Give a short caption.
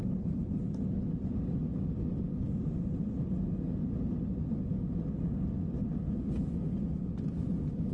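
Jet airliner cabin noise heard from a window seat over the wing: a steady, loud, low rumble of engines and wheels as the plane rolls along the ground.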